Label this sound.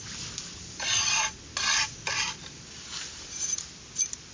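pounding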